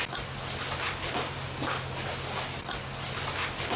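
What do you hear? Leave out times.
Irregular sharp clicks and knocks.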